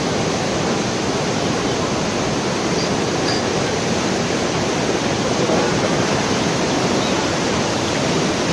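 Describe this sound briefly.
Floodwater from an overflowing river rushing steadily across a street.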